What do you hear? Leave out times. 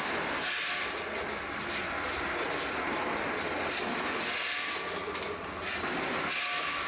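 Automatic weighing and bagging line running.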